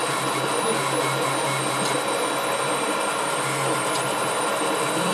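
3D printer running mid-print: a steady hiss and hum from its fans, with stepper motors whining in tones that shift pitch as the print head moves.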